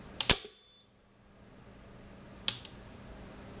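An AP50 three-pole automatic circuit breaker tripping on its electromagnetic (instantaneous) release under a 500 A test current: a loud, sharp double snap about half a second in, then a single fainter click a couple of seconds later. The trip is instantaneous, about 11 ms, as the magnetic release should be.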